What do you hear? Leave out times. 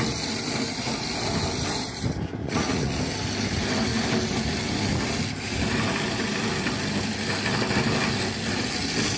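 Small engine on a walk-behind concrete surface machine, running loudly and steadily as it is worked across a concrete roof.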